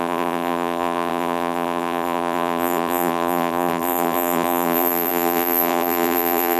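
Procraft VMM800 mini lathe running with a steady motor hum. About two and a half seconds in, a parting tool starts cutting into the spinning workpiece, adding an irregular scraping, and a thin high whine joins about two seconds later.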